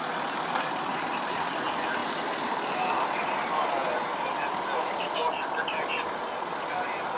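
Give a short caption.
Steady noise of idling fire engines and other vehicles, with faint voices in the distance.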